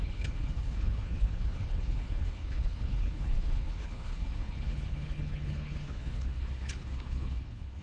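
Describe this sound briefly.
A car being driven, heard from inside the cabin: a steady low rumble of engine and road noise.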